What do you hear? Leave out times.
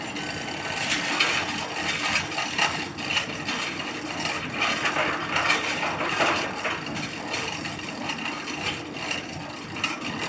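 Manual chain hoist being worked by hand.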